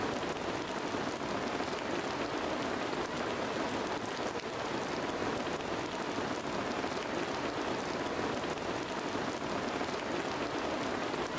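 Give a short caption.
Steady, unbroken hiss of dense noise at an even level, with no changes or pauses.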